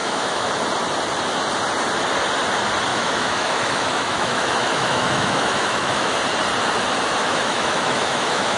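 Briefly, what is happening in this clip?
Heavy rain and floodwater rushing through a flooded street, a steady, even roar of water.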